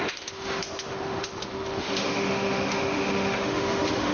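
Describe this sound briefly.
Factory machinery running with a steady hum of several held tones, with scattered sharp metallic knocks and clanks throughout.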